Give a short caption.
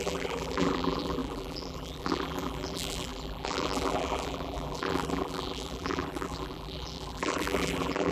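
A handball rally on a frontón: the ball struck by bare hands and smacking off the concrete wall and floor in sharp cracks at irregular intervals.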